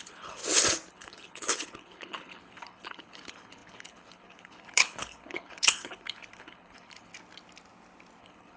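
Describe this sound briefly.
Close-miked eating sounds of a person biting, chewing and smacking their lips on spicy chicken feet in broth, working the meat off the small bones.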